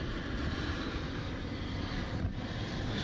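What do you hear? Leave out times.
Jet airliner on approach to JFK flying low overhead.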